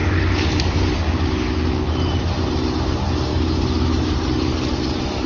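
Engine running steadily at low, even revs, like a vehicle idling.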